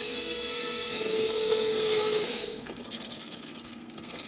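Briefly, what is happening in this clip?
Rotary grinder spinning a carbide burr against the edge of an aluminium intake, knocking off its casting lip: a steady whine with a gritty hiss.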